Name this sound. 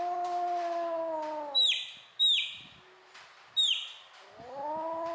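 kitten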